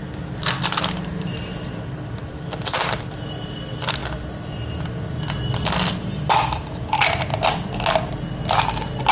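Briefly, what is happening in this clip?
A plastic Mentos Pure Fresh gum bottle and its hard-coated gum pellets being handled.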